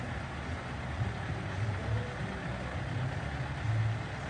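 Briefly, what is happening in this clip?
Vehicle engines idling at low speed, a steady low rumble.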